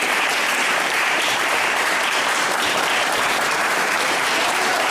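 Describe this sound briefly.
An audience applauding steadily and without a break, a long ovation for a performer's bows.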